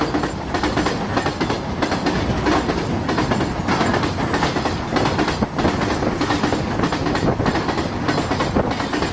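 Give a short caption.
Indian Railways freight train hauled by a WAG-9H electric locomotive running past close by, its wagon wheels clattering rapidly and continuously over the rail joints.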